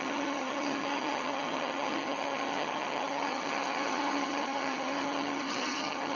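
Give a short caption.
Paulimot PM 280 VLP metal lathe, converted to CNC, running steadily: the spindle turns with a hum of several steady tones while a carbide tool cuts a metal bar.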